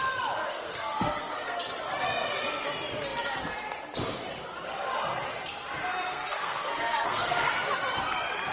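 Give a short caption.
Basketball being dribbled on a hardwood gym floor, the bounces heard as short knocks, under continuous shouting and chatter from players and spectators in a large indoor gym.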